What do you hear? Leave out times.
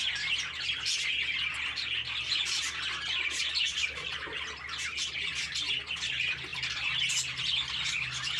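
A flock of budgerigars chattering continuously, a dense stream of overlapping chirps and warbles.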